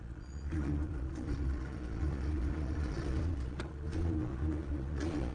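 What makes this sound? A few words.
garbage truck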